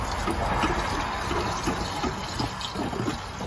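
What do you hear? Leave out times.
Mixed 50:1 two-stroke fuel pouring from a jerry can through a flexible spout into a chainsaw's fuel tank: a faint, steady liquid fill.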